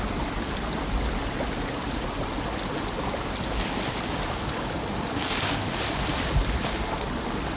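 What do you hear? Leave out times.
Steady rushing noise like a running stream.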